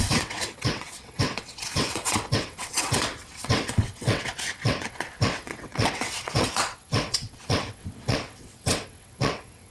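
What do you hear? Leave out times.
A paper sticker sheet handled and stickers peeled off their backing.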